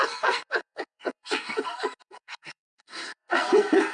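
A man laughing in short bursts. The laughter fades to a few faint breaths in the middle, then breaks out louder again near the end.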